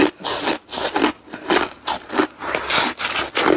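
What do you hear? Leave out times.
Crushed ice being crunched and chewed in the mouth, a dense, irregular run of crisp crackles, mixed with a metal spoon scraping through the ice in a clear plastic tub.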